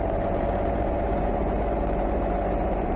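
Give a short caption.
Compact tractor's engine running steadily while the tractor drives carrying a small round hay bale on its front loader, with a whine above the engine note that wavers in pitch.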